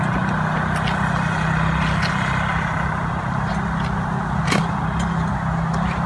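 Small quad ATV engine running steadily, a low hum, with a few sharp clicks, the loudest about four and a half seconds in.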